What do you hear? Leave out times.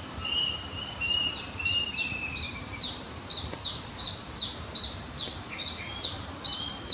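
Tropical forest ambience: a steady, high-pitched insect drone under a songbird singing long runs of quick high notes mixed with lower falling slurs, in two bouts with a pause between them.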